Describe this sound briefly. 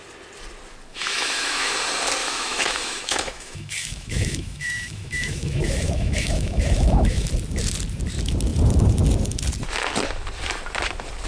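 Rustling, crinkling and handling noises as camp bedding is laid out (spruce boughs, a reflective blanket and an inflatable sleeping pad), with footsteps and many small clicks and knocks.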